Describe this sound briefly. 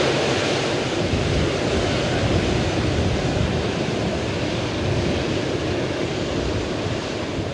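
Boeing 787 jet engines during the landing rollout.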